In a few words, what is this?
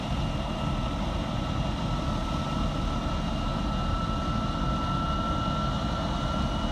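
jet engine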